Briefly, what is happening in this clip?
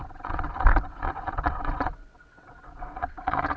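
Motor of a small radio-controlled boat whirring in short on-off spells, mixed with sharp clicks and knocks.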